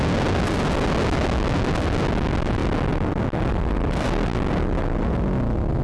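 Loud, steady rush of wind over the camera microphone of a moving motorcycle, so strong that it distorts.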